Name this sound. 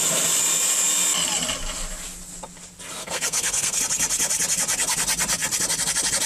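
drill press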